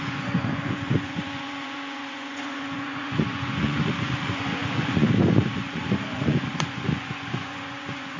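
Steady hum of a fan with uneven low rumbling, heaviest a little past the middle, and two sharp cracks of a badminton racket striking a shuttlecock, about four seconds apart.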